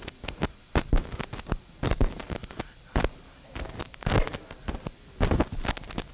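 Microphone handling noise: a run of irregular dull thumps with rustling between them, the loudest about four seconds in.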